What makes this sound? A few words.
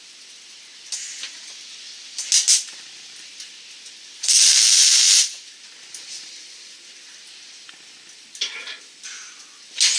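welder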